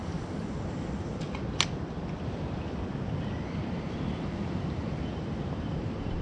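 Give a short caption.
Strong wind buffeting the microphone, a steady low rumble.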